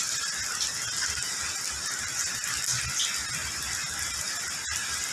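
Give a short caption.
Steady hiss of rain falling on foliage and floodwater, with scattered faint ticks.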